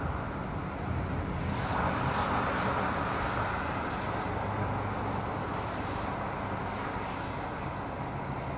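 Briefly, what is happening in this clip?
Steady highway traffic: cars and lorries passing at speed, with tyre and engine noise.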